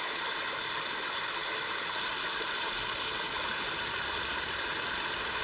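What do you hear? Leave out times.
Small woodland waterfall pouring into its plunge pool: a steady rush of falling water.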